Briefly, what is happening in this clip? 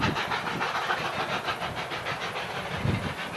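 Distant chuffing from two narrow-gauge 2-8-2 steam locomotives, a K-27 and a K-36, doubleheading and working hard up a steep grade: a fast, even beat of exhaust that slowly fades. Low gusts of wind rumble on the microphone.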